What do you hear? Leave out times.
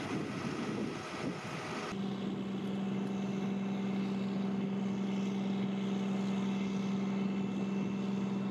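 Flatbed tow truck's diesel engine running steadily while it winches a crashed minivan up onto its tilted bed.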